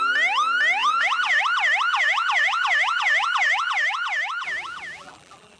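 Emergency vehicle siren sweeping up in pitch over and over, switching about a second in to a faster up-and-down yelp, then fading away near the end.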